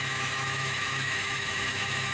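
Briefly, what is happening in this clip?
Small electric motor of a Faller model container gantry crane running with a steady whine over a low hum.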